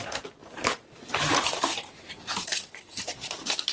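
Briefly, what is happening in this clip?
Plastic bag crinkling and rustling as it is handled, in irregular bursts.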